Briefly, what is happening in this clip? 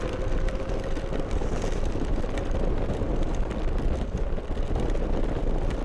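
Hero Xpulse 200 motorcycle's single-cylinder engine running under way, its pitch drifting slightly up and down with the throttle, half buried under loud, steady wind rumble and rain noise on the rider's microphone.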